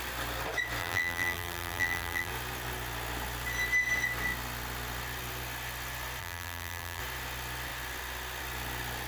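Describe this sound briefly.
Small D20P crawler bulldozer's diesel engine running steadily with a deep hum, with a few metallic clanks from the machine as it works.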